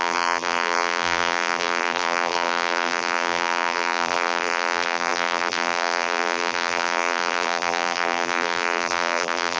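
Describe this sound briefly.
Large theatre audience applauding steadily, with scattered voices calling out.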